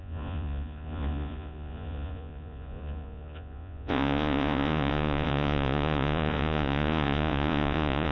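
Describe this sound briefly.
Vehicle driving, its engine running steadily under tyre and road noise as picked up by a camera mounted under the vehicle by a front wheel.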